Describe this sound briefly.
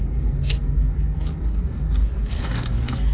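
Chewing on crunchy hot fries, a puffed corn snack: scattered short crisp crunches over the steady low rumble inside a car.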